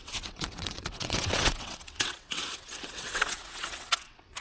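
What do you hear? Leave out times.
Plastic zip bag crinkling and rustling as hands rummage in it and tip out small plastic fasteners, with many light clicks.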